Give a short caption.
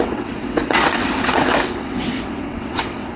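Plastic blister packs on cardboard Hot Wheels cards being handled and shuffled, giving irregular clicks, crinkles and brief rustles.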